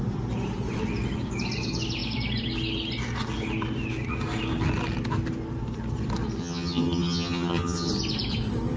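Honeybees humming steadily from the open Layens hive, while a songbird sings two rapid trilled phrases, one about a second in and another near the end.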